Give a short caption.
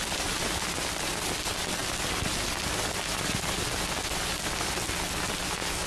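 Steady crackling hiss dotted with scattered clicks and pops, like old-film or worn-record surface noise.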